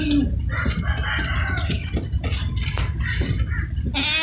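Goats bleating: a short bleat at the start and a loud, drawn-out bleat near the end, with fainter animal sounds in between.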